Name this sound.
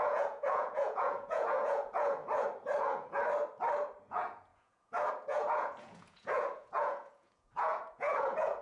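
dog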